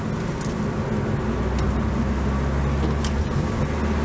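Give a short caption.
Alfa Romeo Giulietta 1.6 JTDm-2 four-cylinder turbodiesel heard from inside the cabin while driving, its electric exhaust bypass valve closed.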